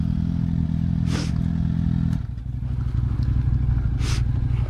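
Suzuki GSX-R sportbike's inline-four engine idling. A little over two seconds in, the note drops lower, and the engine stops just before the end. Two short hisses are heard, one after about a second and a half and one near the end.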